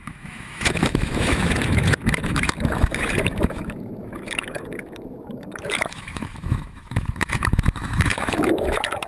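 A person jumping feet-first into a river with a body-worn action camera: loud rushing and splashing of the fall and water entry, the sound turning muffled underwater from about three and a half seconds in, then water sloshing and gurgling around the camera as he comes back up.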